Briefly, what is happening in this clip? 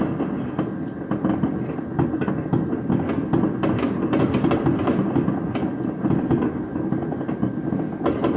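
Fireworks going off in a continuous barrage far away: many overlapping bangs and crackles blending into a steady rumbling crackle with no pause.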